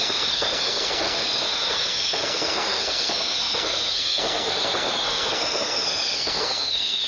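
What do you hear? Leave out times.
A dense, continuous barrage of festival fireworks and firecrackers, very loud and overloading the recording.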